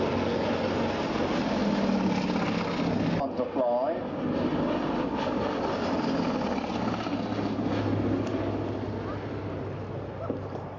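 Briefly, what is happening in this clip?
Gloster Gladiator biplane's Bristol Mercury nine-cylinder radial engine and propeller flying overhead during aerobatics, a deep pulsing drone that shifts in pitch and strength as the aircraft manoeuvres.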